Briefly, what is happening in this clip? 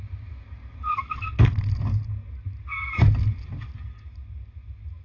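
Steady low rumble of road and wind noise on a vehicle-mounted camera.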